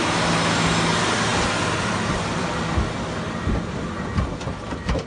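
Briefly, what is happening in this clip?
A John Deere four-wheel-drive tractor's diesel engine running as it tows a Landpac impact compaction roller over dirt, with a steady rushing noise.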